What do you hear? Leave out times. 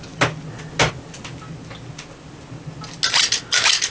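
Kitchen knife slicing raw pork on a wooden cutting board.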